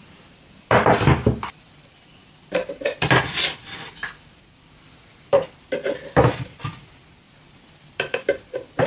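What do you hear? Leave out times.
Wooden marble-run track boards and blocks being set down and shifted by hand: about a dozen short bouts of wood-on-wood knocking and clatter, separated by pauses.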